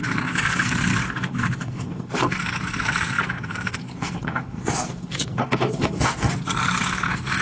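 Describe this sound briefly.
Felt-tip marker scratching across colouring-book paper in short back-and-forth strokes with brief pauses, quiet throughout.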